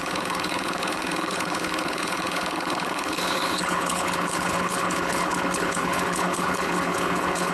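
Super 8 film projector running with a steady mechanical whirr and hum. About three seconds in, as the end of the film runs through, sharp clicks start, about three or four a second.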